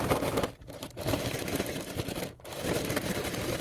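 Zip-top plastic bag crinkling as it is shaken hard, with oiled, seasoned radish slices tumbling inside. The shaking breaks off briefly twice.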